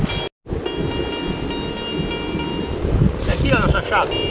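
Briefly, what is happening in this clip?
Wind rumbling on the microphone while a small spade digs and scrapes into grassy soil, with a metal detector's steady high beeping tones in the later part.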